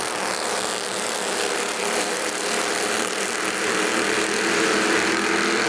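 A pack of Bandolero race cars running around the oval, the small Briggs & Stratton single-cylinder engines of the field heard together as a steady engine noise.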